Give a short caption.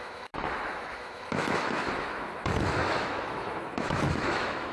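Aerial fireworks shells bursting one after another, with sharp bangs over a continuous crackle.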